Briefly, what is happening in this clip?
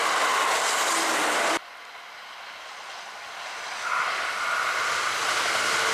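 Kintetsu limited express electric trains passing close by, a loud rolling rush of wheels on rails.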